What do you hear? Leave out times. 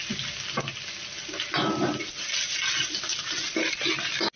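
Dried anchovies and sliced shallots sizzling in hot oil in a wok while a spatula stirs and scrapes them in quick, irregular strokes, as they fry toward crisp.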